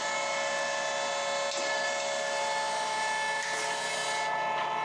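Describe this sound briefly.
Nicco NSG-6H automatic surface grinder running.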